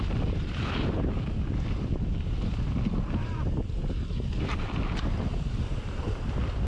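Wind buffeting a bike-mounted action camera's microphone at speed, over the rumble of mountain bike tyres on a dirt trail, with a few short rattling clicks from the bike about four and a half seconds in.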